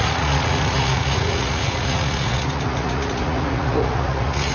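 Fishing reel being wound in, its gears giving a low, steady mechanical rattle, with a few light clicks about two seconds in.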